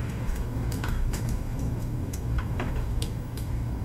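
Irregular light clicks of a computer mouse and keyboard, about a dozen spread unevenly, over a low steady hum.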